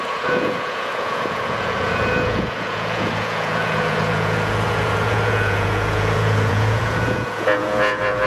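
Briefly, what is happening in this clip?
Freightliner Coronado semi-truck's diesel engine running as the truck drives past.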